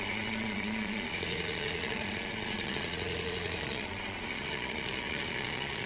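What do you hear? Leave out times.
Excavator's diesel engine running, its note stepping up and down as the hydraulics take load while the bucket digs and lifts sand.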